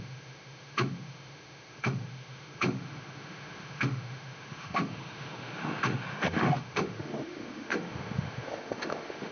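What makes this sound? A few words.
clock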